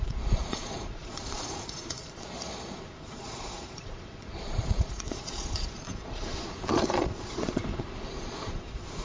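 Fishing gear handled while a small largemouth bass is reeled in and landed in a kayak: faint scattered clicks and rustles from the reel and tackle, with one loud sudden knock and splash about six and a half seconds in as the fish comes aboard.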